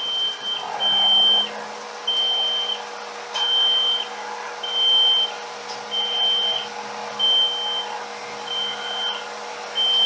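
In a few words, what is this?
crane beeper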